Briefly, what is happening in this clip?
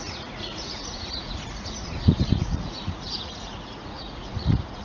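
Small birds chirping and twittering over a faint low rumble from the Hastings diesel-electric unit as it draws away down the line.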